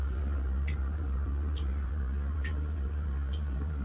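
Light ticking, five evenly spaced ticks a little under a second apart, over a steady low hum.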